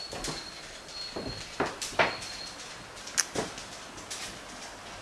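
Irregular footsteps and light knocks on a timber floor, about six in all, with a faint high steady whine that stops about two seconds in.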